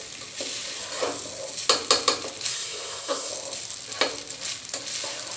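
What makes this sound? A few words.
rice frying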